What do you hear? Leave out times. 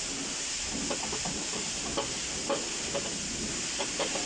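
Scattered light clicks and knocks of a plastic intake manifold being handled and seated onto the engine by hand, over a steady background hiss.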